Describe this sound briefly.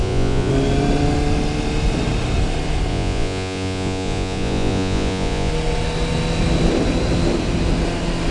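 1997 Yamaha YZF600R's inline-four engine, heard from the rider's seat over a steady rush of wind.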